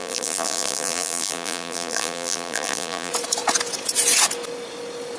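Lid of a clear plastic dessert cup being handled and pulled off, with its paper label peeled away: a run of crinkling rustles and small clicks, the sharpest snap a little past three and a half seconds in. A steady faint hum runs underneath.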